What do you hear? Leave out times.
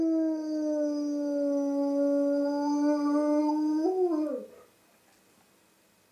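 Dog howling.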